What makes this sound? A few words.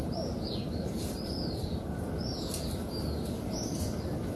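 bird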